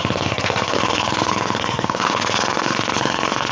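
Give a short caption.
A small engine running steadily, with rapid, even firing pulses.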